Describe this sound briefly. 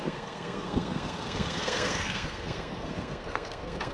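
Wind buffeting the microphone of a moving bicycle, over a low rumble from riding on asphalt.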